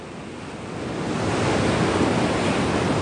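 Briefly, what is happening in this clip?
Sea waves breaking on a rocky shore.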